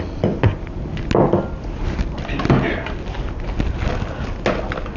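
A few separate knocks and clinks of kitchen bowls being handled and set down on the counter, the loudest about a second in.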